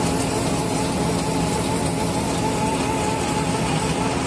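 Asphalt cold milling machine at work: its engine running steadily under load as the milling drum cuts the road surface, with a wavering whine over a dense rumble.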